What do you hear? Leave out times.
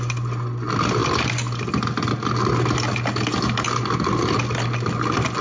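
Samsung RF24R7201SR refrigerator's through-the-door ice dispenser crushing ice into a drinking glass: a steady motor hum under a dense crackle of ice being crushed and clattering into the glass.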